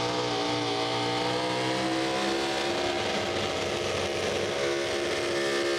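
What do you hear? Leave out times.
Modified four-wheel-drive pulling truck's engine at full throttle as it launches and drags the weight-transfer sled.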